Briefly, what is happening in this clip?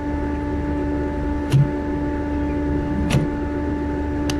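LG direct-drive front-loading washing machine tumbling a wash load: a steady motor hum.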